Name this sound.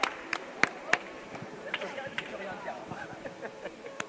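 applause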